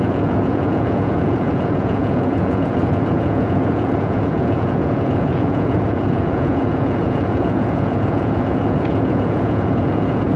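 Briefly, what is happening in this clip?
Diesel engine of a TAM medium tank running steadily, heard from on top of the hull as a loud, even drone.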